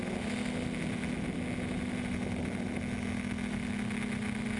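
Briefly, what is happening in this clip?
QX450 quadcopter's electric motors and propellers humming steadily, heard close up from the onboard camera.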